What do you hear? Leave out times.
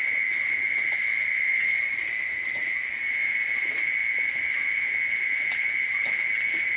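A steady, high-pitched insect chorus that keeps up without a break.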